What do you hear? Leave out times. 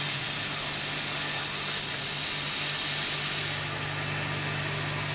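Tormach 770M CNC milling machine running, a steady hiss over a low hum, while a chamfer cutter takes a light micro-chamfer pass on copper.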